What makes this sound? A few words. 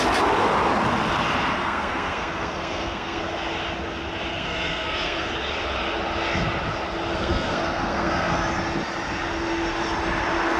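aircraft engine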